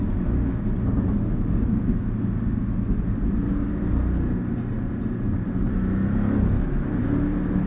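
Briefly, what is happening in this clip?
Porsche sports car's engine heard from inside the cabin, running steadily along the road with tyre and road noise beneath.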